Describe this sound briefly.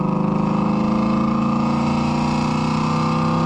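Ford Mustang Shelby GT350's 5.2-litre flat-plane-crank V8 running loud through a straight-piped exhaust with long-tube headers, heard close at the tailpipe while driving. The engine note rises and falls under throttle.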